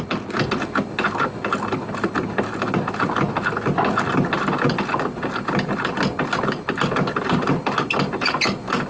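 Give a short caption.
Socket ratchet clicking in quick runs as it backs off the 15 mm nuts holding the master cylinder to the brake booster.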